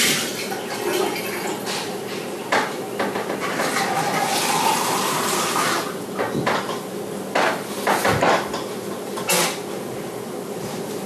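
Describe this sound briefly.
Scattered clinks and knocks of dishes and kitchenware being handled out of sight.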